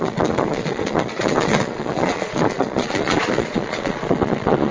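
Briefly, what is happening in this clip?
Passenger train running along the line, heard from aboard a carriage: a steady running noise full of irregular rattles and clacks from the wheels and coaches.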